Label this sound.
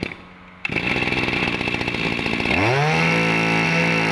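brush cutter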